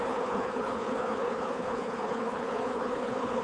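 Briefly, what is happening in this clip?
A swarm of honeybees in flight, buzzing in one loud, steady, dense hum of many bees at once. The swarm has left its hive and is gathering around the queen on a branch.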